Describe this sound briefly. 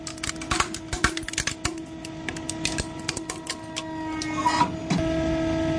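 Hydraulic press running with a steady pump hum while plastic toys are crushed under its platen.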